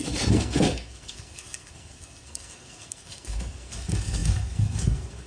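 Split firewood logs knocking and scraping as they are laid into the firebox of a sheet-metal wood stove onto the embers: two knocks about half a second in, then a longer run of knocks and scraping from about three and a half seconds in.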